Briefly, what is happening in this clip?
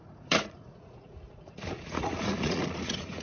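Toy cars being handled.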